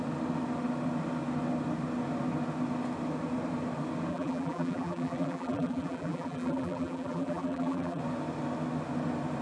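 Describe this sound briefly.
Pellet smoker's fan humming steadily while the smoker is lit and smoking. A few light clicks are heard as sausages are set on its metal grate.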